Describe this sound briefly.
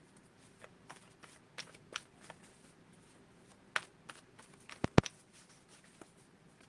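Tarot deck being shuffled in the hands: scattered soft card clicks and taps.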